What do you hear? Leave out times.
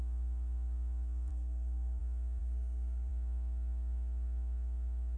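Steady electrical mains hum with buzzy overtones in the audio track.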